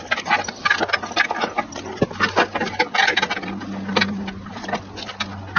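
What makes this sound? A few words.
plastic wrap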